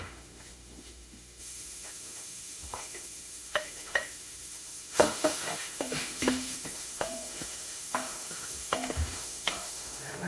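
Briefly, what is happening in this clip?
Diced onions sizzling in bacon fat in an enameled cast-iron Dutch oven, stirred with a wooden spoon that knocks against the pot.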